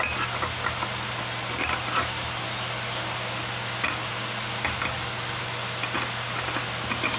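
Brass tube of a solvent dispensing can being fitted and turned into its polished metal base by hand, giving a handful of light metal clicks and clinks at irregular intervals over a steady fan hum.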